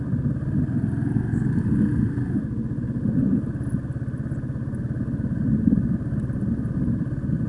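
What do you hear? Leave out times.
125cc learner motorbike's engine idling steadily.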